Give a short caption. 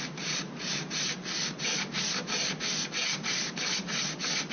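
A Wilkinson Sword scissor blade stroked back and forth over a metal sharpening plate.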